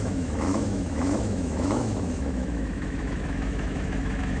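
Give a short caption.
Engine of a 1981 Moto Martin motorcycle running just after its first start in seven years, freshly serviced with cleaned carburettors.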